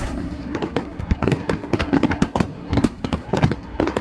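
Fireworks going off: a loud burst at the start, then a rapid, irregular series of sharp cracks and bangs.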